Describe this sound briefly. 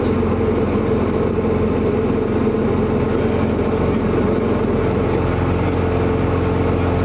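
Diamond DA40's four-cylinder Lycoming engine and propeller running steadily at climb power just after takeoff, heard inside the cockpit.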